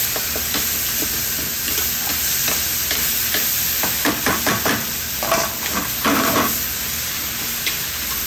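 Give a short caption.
Fried rice being stir-fried in a pan over a gas flame: wooden spatulas scrape and knock against the pan over a steady sizzle and low hum.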